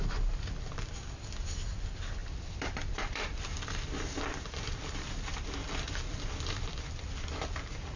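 Gym chalk crushed between gloved hands in a tub of chalk powder: soft powdery crunching and squishing, with a cluster of sharper crackles about two and a half seconds in as a chalk chunk breaks.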